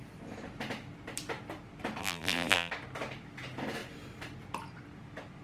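Cardboard milk carton handled on a table, with clicks and rustles as its plastic screw cap is twisted off, loudest a little under halfway through, before the milk is poured into a glass.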